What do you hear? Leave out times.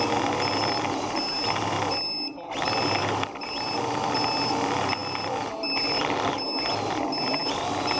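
Radio-controlled car running hard over a smooth floor, heard up close: a loud, steady, noisy whir of motor, gears and tyres, with a few brief dips as it eases off.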